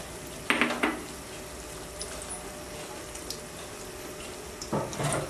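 Whole garam masala spices (bay leaves, cardamom, cinnamon, peppercorns, cloves) sizzling in hot ghee in a pot, a steady frying hiss. Two brief louder noises come about a second in and near the end.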